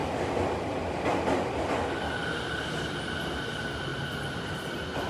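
Commuter train running into the platform and slowing, a dense rumbling of wheels and cars. About two seconds in, a high, steady squeal sets in and holds as the train brakes.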